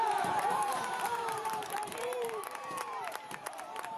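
Several voices shouting and cheering at once, with scattered claps, in reaction to a base hit that scores a run. The shouting is loudest about the first second and then settles.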